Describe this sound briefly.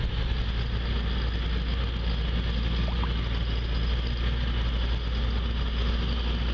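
2011 Challenger MT645C tractor's six-cylinder diesel engine running steadily as the tractor drives past.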